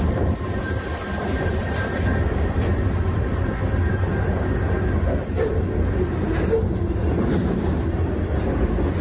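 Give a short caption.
Freight train rolling along: a steady, loud rumble of steel wheels on rail.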